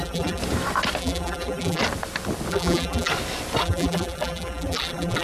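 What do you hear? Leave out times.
Ice tools and crampons striking hard ice as a climber moves up a steep ice wall.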